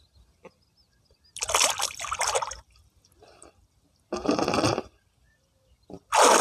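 River water sloshing and splashing in two short bursts as a person ducks under, followed near the end by a loud rush of splashing as he comes up.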